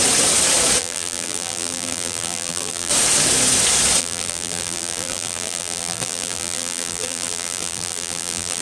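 Steady rushing of water, with faint voices in the background.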